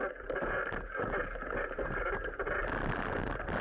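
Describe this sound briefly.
Continuous riding noise picked up by an action camera on a moving bicycle.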